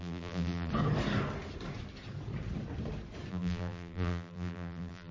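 Six-week-old Siberian Husky puppies scampering and tussling on a hard vinyl floor: scrabbling paws, clicking claws and soft thuds as they bump, with a short puppy squeal about a second in.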